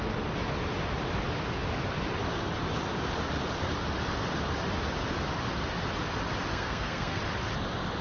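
A waterfall swollen to a torrent by snow melt and heavy rain, a dense steady rush of falling water. Its tone shifts slightly about two seconds in and again near the end.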